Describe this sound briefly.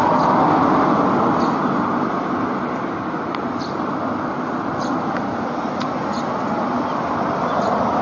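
Road traffic: a steady rush of car tyres and engines that swells and fades as vehicles pass.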